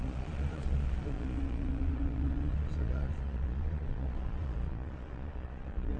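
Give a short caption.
Low, steady rumble of a car driving along a city street.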